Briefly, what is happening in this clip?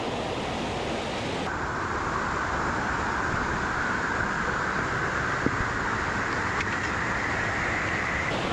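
Rushing water of a mountain stream, a loud steady hiss whose tone shifts abruptly a few times.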